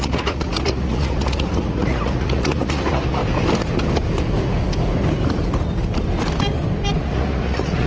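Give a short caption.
Wind buffeting the microphone in a steady low rumble, with scattered clicks and knocks of handling throughout.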